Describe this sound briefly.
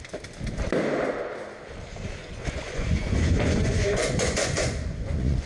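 Hurried footsteps and gear rattle of a player running, picked up by a body-worn camera, with heavy low rumble from movement and wind buffeting the microphone.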